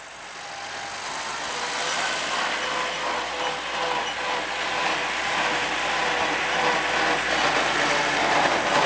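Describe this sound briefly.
Homemade tractor's engine running as it drives closer, growing steadily louder from faint to loud.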